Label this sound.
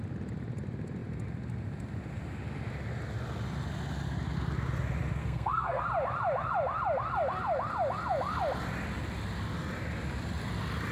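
motorcycle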